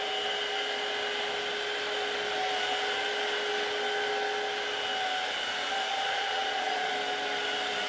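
Midea stick vacuum cleaner running at a steady speed, its floor head pushed over a rug: a constant motor whine over a rush of air.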